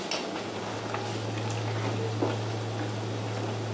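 Oil sizzling in a frying pan of breaded squid, with a few light clicks of wooden chopsticks against the serving plate. A low steady hum comes in about half a second in.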